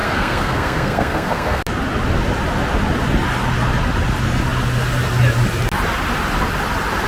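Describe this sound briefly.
City traffic ambience: a steady low rumble of road vehicles, with people talking nearby.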